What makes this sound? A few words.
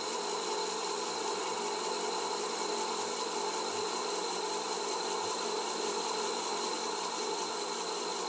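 metal lathe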